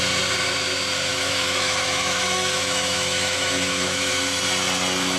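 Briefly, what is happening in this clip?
Align T-Rex 500 electric RC helicopter hovering and manoeuvring: the steady whine of its motor and gears over the whirr of the rotor blades, shifting a little in pitch as the head speed and load change.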